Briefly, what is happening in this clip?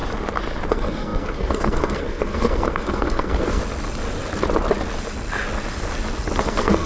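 Mountain bike riding fast down a dirt singletrack: a low steady rumble from the tyres on the trail, broken by frequent sharp clicks and rattles from the bike over bumps and roots.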